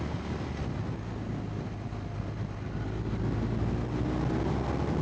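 BMW R1250R's 1254 cc boxer twin engine and exhaust under acceleration, heard from on the bike. It shifts up from second to third partway through, then pulls harder, getting louder toward the end.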